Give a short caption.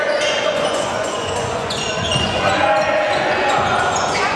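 Handball bouncing and slapping on a sports hall's wooden floor, with players shouting in a reverberant hall.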